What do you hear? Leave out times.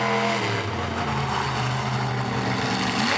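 Bounty Hunter monster truck's supercharged V8 engine running hard, its pitch surging up and dropping back several times as the throttle is worked.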